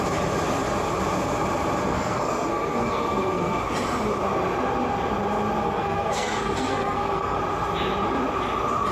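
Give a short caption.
Cabin noise of an SMRT C751B metro train running along the line.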